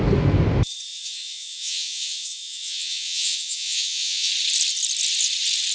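Tteokbokki in red sauce sizzling and bubbling in a wide pan as it is stirred with a spatula: a thin, high hiss with small crackles. It starts abruptly about half a second in and grows louder toward the end.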